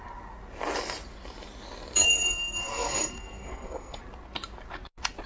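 Close-miked eating of a spicy crayfish skewer: two short sucking slurps as the meat is pulled off. A bell-like ding sounds about two seconds in, then a run of quick crisp clicks from chewing.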